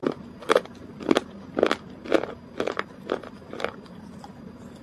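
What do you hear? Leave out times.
Close-miked eating sounds: crisp bites and chewing.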